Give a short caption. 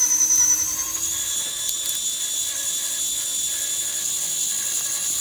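Steady high whine of a Traxxas TRX-4 RC crawler's small electric motor and gearing as it creeps slowly over a block.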